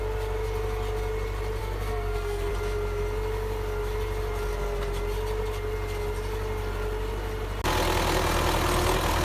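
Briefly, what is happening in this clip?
Belarus MTZ-82 tractor's four-cylinder diesel engine running steadily under load, pulling a three-furrow plough through the soil.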